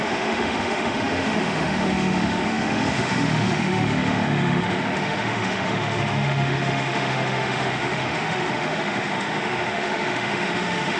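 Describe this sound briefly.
Homemade carpet spin dryer made from a used plastic drum, spinning at speed: a steady whirring rush with a low hum that wavers in strength as it runs.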